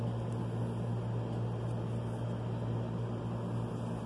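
Steady low background hum with an even hiss over it, with a few faint light scratches of a pencil on paper.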